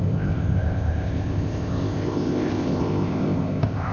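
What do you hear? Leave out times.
Drift car's engine revving hard while sliding sideways, its pitch rising and falling with the throttle.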